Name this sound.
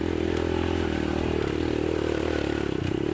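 motorcycle engine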